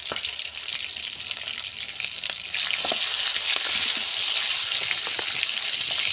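Chicken leg pieces sizzling steadily as they deep-fry in hot oil in a wok, with scattered clicks and scrapes of a metal ladle turning them. The sizzle grows louder about two and a half seconds in.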